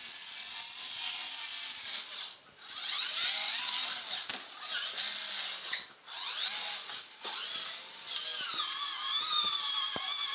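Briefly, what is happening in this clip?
Toy ride-on ATV whining as it is run and rolled across the floor. The high whine wavers in pitch and drops out briefly several times.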